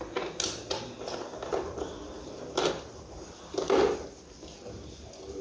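Scattered light clicks and knocks of a hand nut driver on the scooter's stator-cover bolts as they are undone, the loudest about three and a half seconds in.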